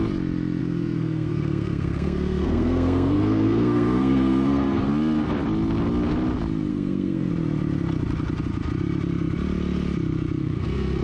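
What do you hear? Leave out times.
Kawasaki KLX 300R dirt bike's single-cylinder four-stroke engine under way, its pitch repeatedly climbing and dropping back as the throttle is worked.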